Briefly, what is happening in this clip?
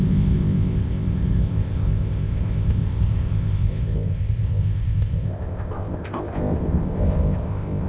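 Mazda Roadster (MX-5) four-cylinder engine running close by, holding fairly steady with small shifts in pitch.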